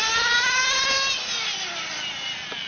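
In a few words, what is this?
RC motorcycle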